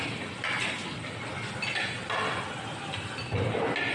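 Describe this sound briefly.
Spoons and forks clinking and scraping on plates as several people eat.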